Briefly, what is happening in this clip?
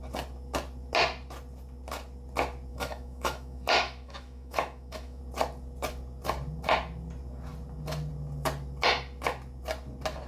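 Chef's knife chopping peeled garlic cloves on a plastic cutting board.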